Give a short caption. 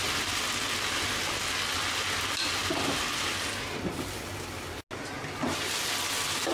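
Watermelon rind and shrimp frying in a pan, sizzling steadily, while a spatula stirs them and scrapes and taps against the pan now and then.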